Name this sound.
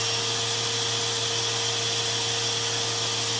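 vacuum cleaner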